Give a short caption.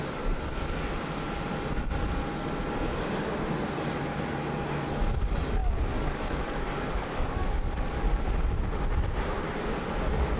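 Boeing 787-8's Rolls-Royce Trent 1000 jet engines at low taxi power: a steady rush with a low rumble and a thin steady whine.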